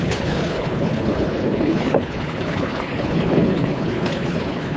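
Shallow brook water rushing steadily down a concrete channel, with one short click about two seconds in.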